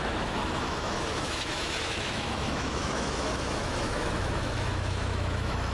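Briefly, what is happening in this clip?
Race convoy vehicles driving past one after another, a van, a motorcycle and a car, with steady tyre hiss and engine noise on a wet road.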